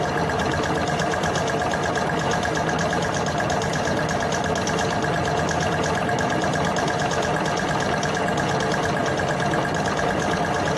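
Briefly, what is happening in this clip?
Homemade gamma-type Stirling engine running steadily on a methylated-spirits burner: a fast, even mechanical clatter from its crank, connecting rods and brass flywheel.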